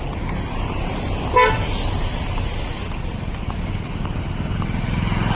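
A single short vehicle horn toot about a second in, over the steady rumble of street traffic. Near the end an engine grows louder as a vehicle comes close.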